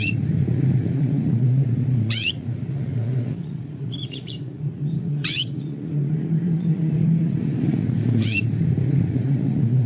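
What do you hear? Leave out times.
Domestic canary giving sharp 'cuit' call notes.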